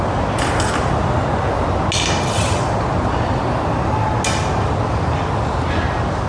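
A few light clinks and clicks of arrow handling as the next arrow is taken and nocked on a recurve bow's string, the loudest about two seconds in, over a steady low background hum.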